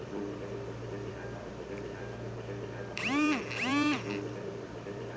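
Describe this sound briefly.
Audio of a parody studio logo played through a laptop's speaker: a steady hum under a faint repeating pattern of tones.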